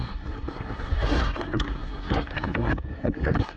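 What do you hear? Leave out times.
Sea water churning, splashing and gurgling right at the camera as a surfboard rides and tumbles through breaking waves, with frequent sharp knocks and bumps.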